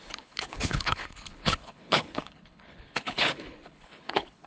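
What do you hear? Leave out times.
Crossblades short skis scraping and clattering over hard, groomed snow, with ski-pole tips striking the crust.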